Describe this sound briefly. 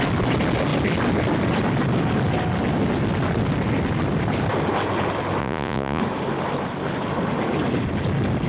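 Ducati Streetfighter 848 being ridden at a steady cruise: a continuous rush of wind over the microphone with the L-twin engine running underneath.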